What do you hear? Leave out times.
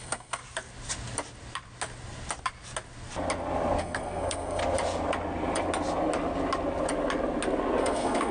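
Table tennis rally: quick, irregular clicks of a ping pong ball striking paddles, the table and a table tennis rebound panel.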